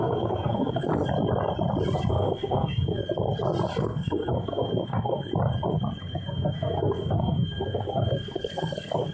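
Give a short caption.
Fast, irregular rattling and clicking inside a moving car, of the kind a loosely mounted camera or cabin trim makes as it shakes with the road. A faint steady high whine runs under it.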